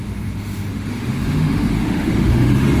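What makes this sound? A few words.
vehicle engine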